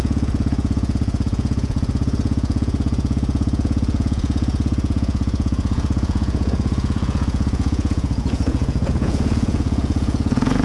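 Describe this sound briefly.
ATV engine running close by while riding a wooded trail, steady throughout.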